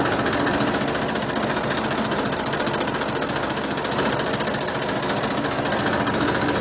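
1998 Massey Ferguson 1035 DI tractor's three-cylinder diesel engine running steadily, heard close up with a rapid, even diesel clatter. The seller calls it a fine sound, a sign of a healthy engine.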